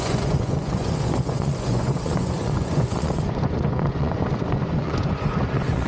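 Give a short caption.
Go-kart engine running continuously at speed, a steady buzzing drone with a rough rasp over it.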